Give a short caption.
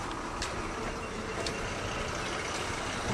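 Diesel bus engines running at a busy bus stand, a steady low rumble with a few faint clicks on top.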